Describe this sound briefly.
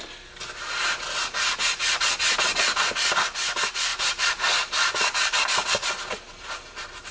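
400-grit sandpaper rubbed by hand in quick back-and-forth strokes over a metal part to clear corrosion buildup.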